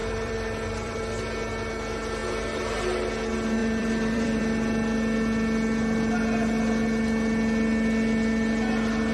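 Hydraulic scrap metal baler's power unit running with a steady droning hum made of two strong held tones; the lower tone grows louder about three and a half seconds in.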